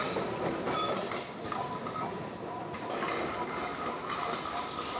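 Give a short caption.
Vintage electric tram running on street track. Its wheels click and knock over rail joints and points.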